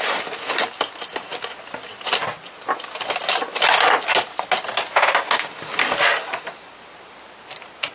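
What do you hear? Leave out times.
Plastic clicks, snaps and scrapes as an HP laptop's case and keyboard parts are pried and worked apart by hand.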